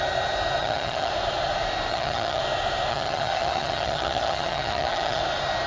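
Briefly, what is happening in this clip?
Handheld electric heat gun blowing steadily with a whine, shrinking adhesive-lined heat-shrink tubing over soldered wires.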